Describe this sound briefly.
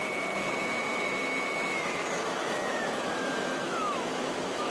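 Radio-controlled model truck running.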